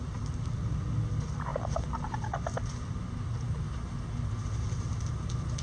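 A bantam chicken gives a quick run of about ten short, soft clucks over a second or so, about one and a half seconds in, over a steady low background rumble.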